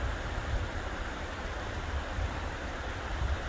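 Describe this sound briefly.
The San Juan River running steadily over rocks, a continuous rushing of water, with an uneven low rumble of wind on the microphone.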